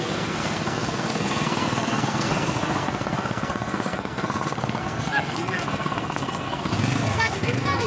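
Steady street traffic noise with motorcycle engines in it and the voices of passers-by in the background.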